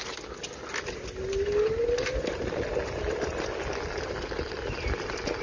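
Electric scooter's motor whining with a steady tone that rises in pitch about two seconds in as it speeds up, over the rumble and knocks of its small wheels on brick paving.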